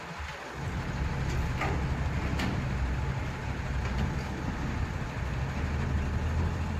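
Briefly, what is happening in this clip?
A heavy truck engine running steadily with a low hum, with a few short knocks over it.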